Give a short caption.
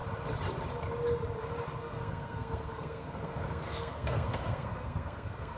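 A heavy engine's low steady rumble with a faint wavering whine.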